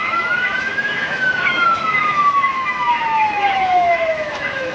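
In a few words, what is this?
siren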